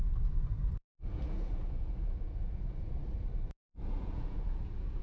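Motor vehicle driving on a dirt road, heard from inside the cab: a steady low engine and road rumble. The sound cuts out abruptly twice, for a split second each time.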